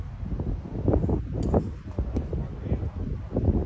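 Wind rumbling on the microphone, with faint voices from spectators mixed in.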